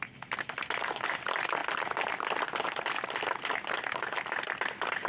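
A small seated audience applauding a speech: many hands clapping, building up within about a second and dying away near the end.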